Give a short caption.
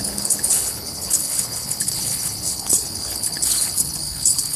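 A steady chorus of crickets chirping, one continuous high trill.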